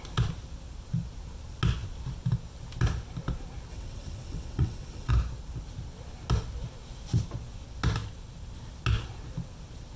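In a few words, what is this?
screwdriver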